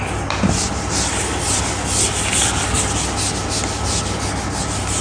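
Whiteboard eraser wiping marker off a whiteboard in repeated back-and-forth rubbing strokes.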